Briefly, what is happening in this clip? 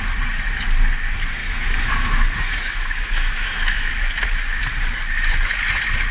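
Wind buffeting the microphone and choppy water rushing and slapping against a sea kayak's hull as it is paddled through rough, fast-moving water.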